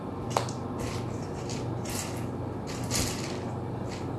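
A cockatoo crunching and nibbling corn in its beak: a scattered string of short, crisp crackles, with a sharp click about half a second in and the loudest crunch just past three seconds in.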